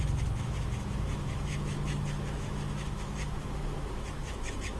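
Stampin' Blends alcohol marker scratching faintly over designer paper in many short colouring strokes.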